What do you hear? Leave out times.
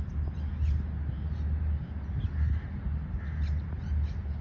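Low, uneven rumble of outdoor background noise, with faint, short bird chirps scattered through it.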